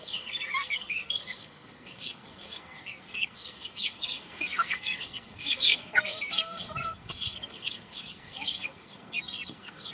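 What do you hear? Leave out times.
Several five-week-old bantam Wyandotte chicks peeping continuously: a steady stream of short, high cheeps, with a few lower calls now and then.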